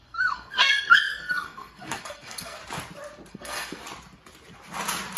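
Labrador retriever puppy giving a short run of high, gliding whines and yelps, followed by a few seconds of rustling and scuffling.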